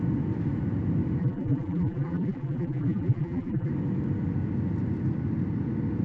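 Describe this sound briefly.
Jet airliner cabin noise heard from a window seat over the wing during the climb after take-off: a steady, loud low rumble of engines and airflow with a faint steady hum.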